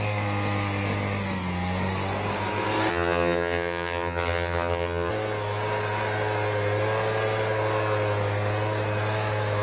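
Gas leaf blower engine running steadily, its pitch dipping briefly about two seconds in, then rising and getting a little louder a second later.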